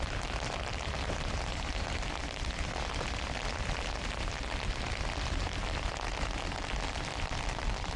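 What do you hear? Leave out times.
Steady rain falling, with many sharp individual drops hitting close by.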